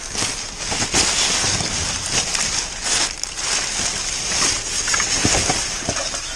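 Plastic trash bags and packaging crinkling and rustling as gloved hands rummage through them close to the microphone, with scattered knocks.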